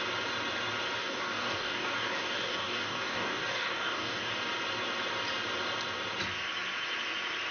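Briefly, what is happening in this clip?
Milling machine spindle turning a 1-inch twist drill as it bores into round bar stock: a steady motor hum with cutting noise.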